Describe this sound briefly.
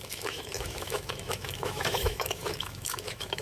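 Close-miked eating sounds: steady wet chewing and mouth smacking of fufu with ogbono and ewedu soup, a continuous run of small sticky clicks.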